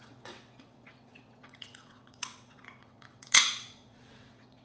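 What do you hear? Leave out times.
Boiled crawfish shell cracked and peeled by hand, giving scattered sharp cracks and small clicks with some wet eating sounds.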